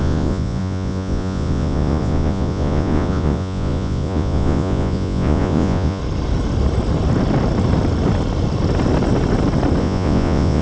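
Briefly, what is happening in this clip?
Motorcycle riding along at a steady speed: the engine runs under a constant rush of wind on the microphone.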